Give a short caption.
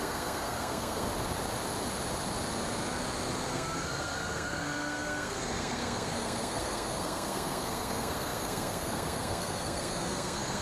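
Brushless electric motor and 9x6 propeller of a Bixler 2 foam RC plane, heard from a camera on the plane over steady wind rush.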